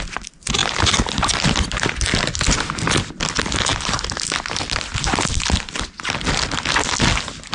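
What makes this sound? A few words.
packaging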